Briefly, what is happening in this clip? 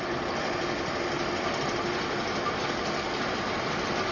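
Class 09 diesel shunter's English Electric six-cylinder engine running steadily as it slowly draws a rake of diesel locomotives along the yard.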